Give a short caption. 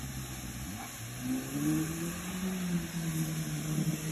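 Engine of a modified off-road 4x4 running under load, first at a steady lower pitch.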